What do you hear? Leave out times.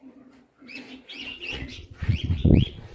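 Small birds chirping, many short quick notes in rapid series, with a few brief pauses. A few bursts of low rumble sit under them.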